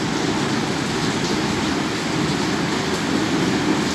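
A steady, even hiss with no distinct sounds.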